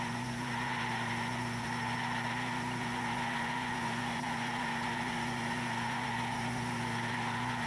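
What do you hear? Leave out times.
A steady, unchanging mechanical drone: a constant low hum with fainter higher whirring bands, like an engine or motor running evenly.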